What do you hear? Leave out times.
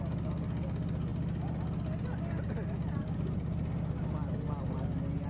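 An engine running steadily nearby: a low, even drone with a fast regular beat. Faint voices talk over it.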